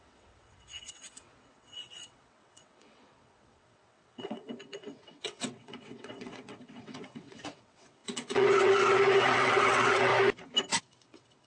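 Light metal clicks and taps from the lathe's chuck key and the steel workpiece being handled and clamped in the chuck, then a small metal lathe running with a steady hum and whir for about two seconds near the end, cutting off abruptly.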